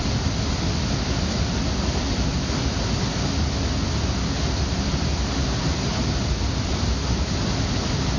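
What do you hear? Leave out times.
Very loud, steady rushing noise of data-centre server cooling fans and air handling.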